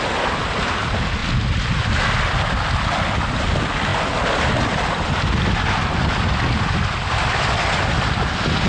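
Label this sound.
boat bow wave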